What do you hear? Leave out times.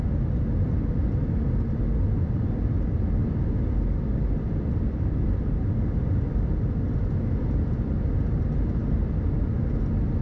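Steady in-flight cabin noise of an Airbus A320-232 airliner: a constant low rumble of engines and airflow with a faint steady hum, unchanging throughout, as the aircraft prepares to descend.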